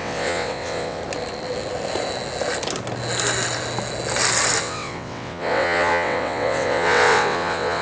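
Toy remote-control monster truck's motor and gears whirring in three spurts of a couple of seconds each as it moves across carpet.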